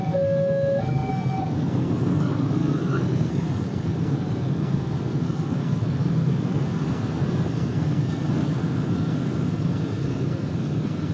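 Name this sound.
level crossing alarm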